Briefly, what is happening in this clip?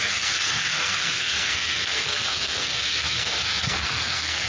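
Steady hiss of running water from a stream or small falls, slowly fading.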